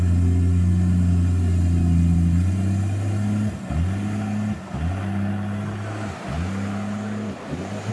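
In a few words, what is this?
car engine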